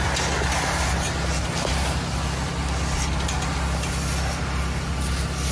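An engine running steadily in the background, a low even hum, with a few faint clicks over it.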